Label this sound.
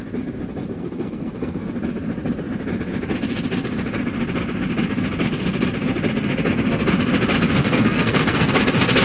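steam train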